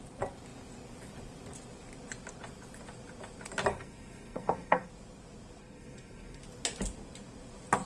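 Scattered clicks and knocks of plastic power plugs and cords being handled and unplugged from a dim bulb tester, several in a quick cluster near the end, the loudest of them there.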